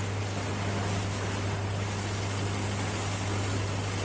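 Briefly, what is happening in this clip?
Boat engine running steadily under way, a constant low hum with water wash and wind hiss over it.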